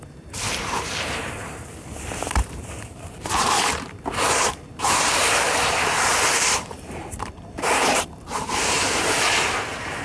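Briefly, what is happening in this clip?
Dry sand-cement chunks and red dirt crumbling and pouring through hands into a basin: gritty crunching and scraping in irregular bursts.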